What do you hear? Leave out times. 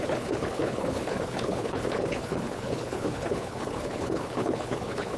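Sparse falling drops of precipitation pattering.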